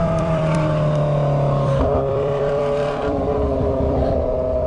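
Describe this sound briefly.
Motorcycle engine heard from the rider's seat while riding.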